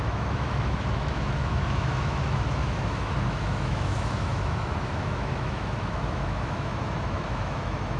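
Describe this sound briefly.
Go-kart engines running on the track.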